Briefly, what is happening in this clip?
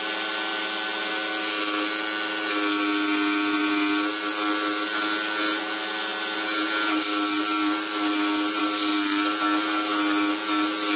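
Pégas 21-inch scroll saw running with a steady hum while its fine blade cuts through a wooden tree slice.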